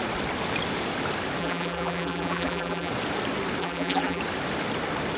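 Creek water flowing steadily, an even rush of running water with a few faint ticks.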